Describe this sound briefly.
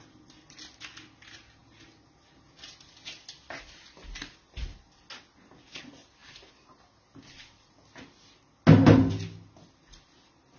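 Light clicks and knocks of kitchen things being handled.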